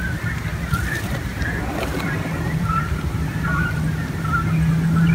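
A flock of cormorants calling from their roost in the trees: many short, overlapping calls that go on throughout.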